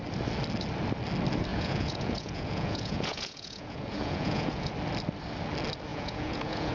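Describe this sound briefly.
Riding a bicycle on smooth asphalt: steady wind rush over a bike-mounted camera's microphone, with tyre noise and continual light rattling and clicking from the bike.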